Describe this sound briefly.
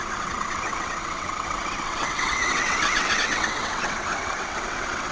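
Tamiya Mad Bull RC buggy's electric motor whining as it drives, rising and falling in pitch with the throttle.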